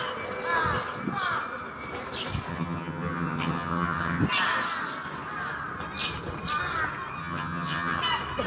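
Crows cawing over and over, several calls overlapping, each a short falling note.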